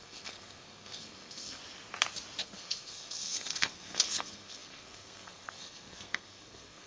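A sheet of drawing paper being handled and shifted on a drawing board: light rustles and small taps, busiest in the middle, with a couple of single taps later.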